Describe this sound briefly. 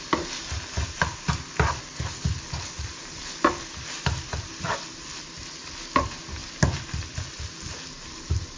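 Minced beef and onions sizzling in a frying pan while a spatula stirs them, with frequent sharp clicks and knocks of the spatula against the pan.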